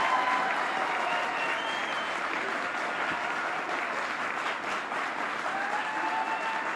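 Audience applauding steadily in a standing ovation, dense even clapping with a few voices faintly heard through it.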